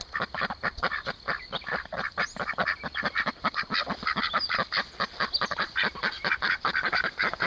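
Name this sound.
chicken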